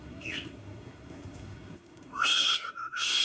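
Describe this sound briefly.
Indian ringneck parakeet calling.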